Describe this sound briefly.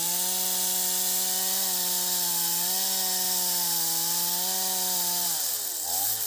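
Kawashima two-stroke chainsaw running at high revs while cutting into a tree stump.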